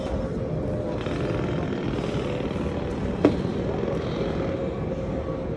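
Steady outdoor rumble with a faint steady hum, and one sharp click a little past halfway through.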